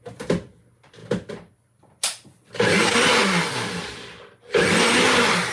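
Countertop blender blending a cooked pineapple sauce in two short pulses of about two seconds each, each starting loud and dying away, after a few light clicks and a sharp click just before it starts.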